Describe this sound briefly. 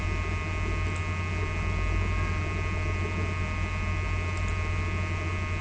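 Steady electrical mains hum with a stack of higher whining overtones.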